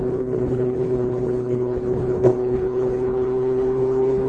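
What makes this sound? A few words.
motorcycle engine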